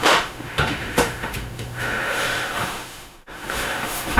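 A person breathing heavily through an N95 mask. A sharp short burst comes about a third of a second in and a few faint clicks follow. A longer breath about two seconds in cuts off abruptly, and another breath comes near the end.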